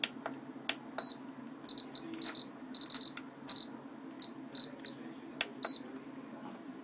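Spektrum DX6i radio transmitter beeping as its menu is navigated: a dozen or so short, high beeps at one pitch, some in quick runs, with a few sharp clicks from its controls in between.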